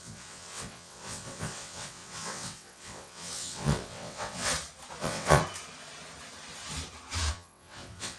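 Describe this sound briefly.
Corrugated cardboard boxes scraping and rubbing against each other as a boxed RC truck is slid out of its shipping carton, with scattered knocks and thuds.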